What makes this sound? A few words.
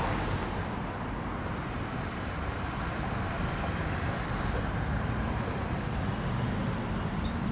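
road traffic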